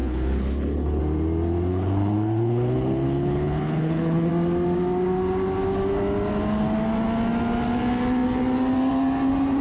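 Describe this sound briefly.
Sport motorcycle engine heard onboard, with wind rushing over the microphone.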